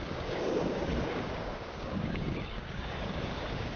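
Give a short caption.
Small surf waves washing in knee-deep shallows, with wind buffeting the microphone.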